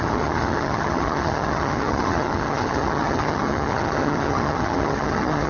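Electric fan running steadily: a constant rushing noise with a low, evenly pulsing hum underneath.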